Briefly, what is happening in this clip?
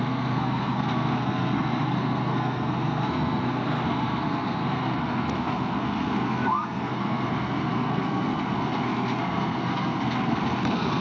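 Combine harvester cutting paddy: its diesel engine and threshing machinery run in a loud, steady drone with a constant low hum.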